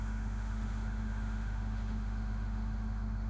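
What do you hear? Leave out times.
Truck engine running steadily to drive the hydraulics of a Palfinger PK 32080 knuckle-boom crane as the boom is folded up: a constant, even drone.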